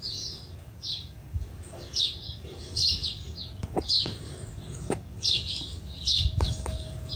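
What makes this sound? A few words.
blackbird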